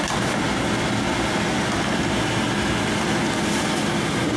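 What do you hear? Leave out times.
Steady room hum and hiss, like a fan or air conditioning.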